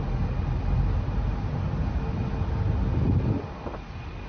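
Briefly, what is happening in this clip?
Open-top tour bus running through traffic, heard from its upper deck: a steady rumble of engine and road.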